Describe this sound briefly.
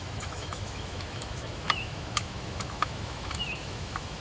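Hand-worked jack-style fence post puller clicking and clanking at irregular intervals as it is pumped to lift a wooden fence post. Birds chirp in the background over a steady low outdoor rumble.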